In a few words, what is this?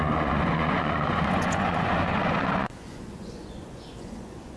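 helicopter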